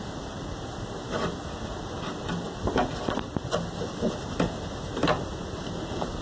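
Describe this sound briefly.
Scattered light taps and scratchy clicks from a cat's paw reaching under a closed door and batting at the door and carpet.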